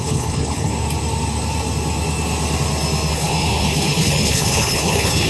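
Diesel locomotive rolling slowly past close by, its engine rumbling low and steadily and growing louder as it draws level.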